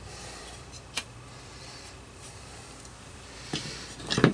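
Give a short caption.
Metal mower blades and their mounting hardware being handled: scattered light clicks and rubbing.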